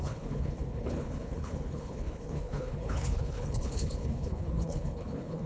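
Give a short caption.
Train running on the rails: a steady low rumble.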